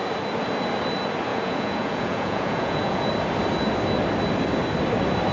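Jet airliner engines: a steady rushing noise that holds an even level.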